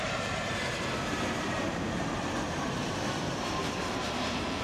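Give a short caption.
Boeing 737 jet airliner climbing out after takeoff at high thrust, a deep rumble with engine whine falling in pitch as it draws away.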